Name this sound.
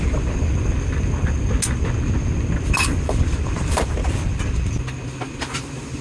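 caulking gun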